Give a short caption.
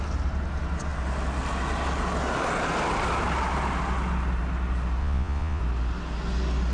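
Heavy truck's engine running steadily with road noise, heard inside the moving cab.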